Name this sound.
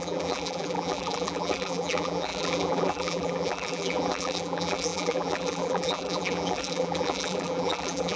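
forging hammer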